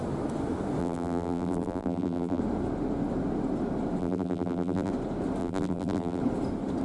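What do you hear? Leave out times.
Steady rumble and road noise of a moving vehicle, heard from on board.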